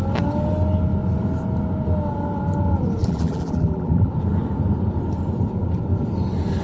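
Car driving in city traffic: a steady low rumble of engine and road noise, with a faint whine that drifts slowly up and down in pitch. A sharp click sounds about half a second in, and a couple more near the end.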